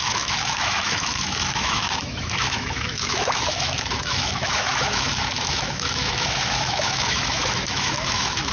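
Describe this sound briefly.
Shallow lake water lapping and trickling.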